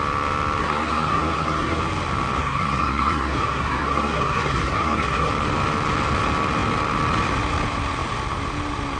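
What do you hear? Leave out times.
KTM 390 Duke's single-cylinder engine through a Black Widow aftermarket exhaust, ridden hard on track.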